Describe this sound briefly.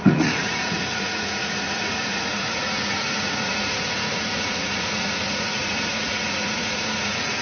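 Dry garlic peeling machine running with its blower on.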